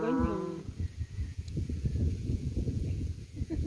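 A loud, drawn-out call with a wavering pitch lasts about the first second. After it, a low irregular rumble of wind buffets the microphone.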